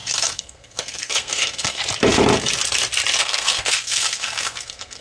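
Protective plastic film being peeled off a stainless steel shelf, crackling and crinkling, with a thump about halfway through.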